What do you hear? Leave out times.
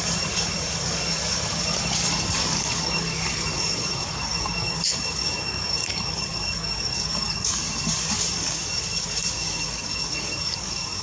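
Outdoor ambience: a low steady rumble with a steady high-pitched whine over it, and several short sharp clicks.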